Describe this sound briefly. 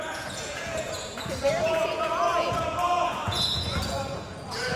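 Basketball game sounds in a large echoing gym.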